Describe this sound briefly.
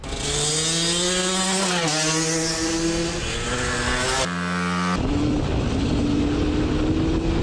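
Dirt bike engine running under way.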